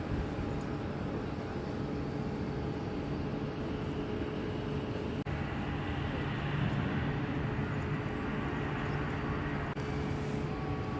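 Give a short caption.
Jet airliner engines at an airport.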